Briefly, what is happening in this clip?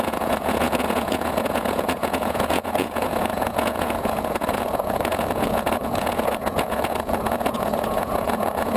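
Steady rush of wind against the microphone of a camera on a racing bicycle at speed, mixed with tyre and road noise.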